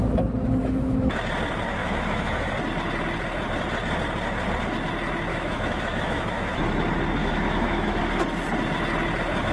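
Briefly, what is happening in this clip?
Heavy diesel machinery running.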